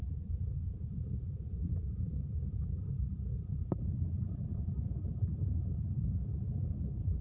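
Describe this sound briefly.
Car driving on an asphalt road, heard from inside the cabin: a steady low rumble of engine and tyres, with a few faint knocks.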